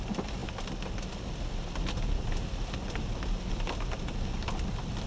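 Raindrops pattering on a vehicle's windshield and roof, heard from inside the cabin as many small separate ticks, over a steady low rumble of the vehicle driving on a dirt road.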